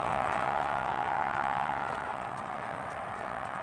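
Steady road noise from traffic on a two-lane highway, slowly fading over the few seconds.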